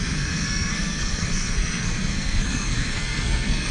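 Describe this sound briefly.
Aircraft engine running, with a steady low rumble under a whine that rises slowly in pitch.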